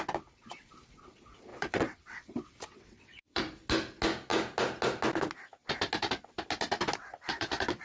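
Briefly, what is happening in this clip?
Carving gouge and flat chisel pushed by hand into a wooden board, making repeated short scraping cuts.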